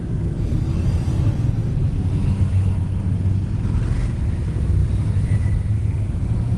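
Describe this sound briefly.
A long procession of motorcycles, many of them cruisers, riding past one after another: a continuous mix of engines, with the pitch sweeping up and down as individual bikes rev and go by.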